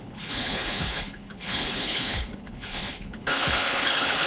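Aerosol wig grip spray hissing in three short bursts. About three seconds in, a hair dryer switches on and runs steadily with a faint whine.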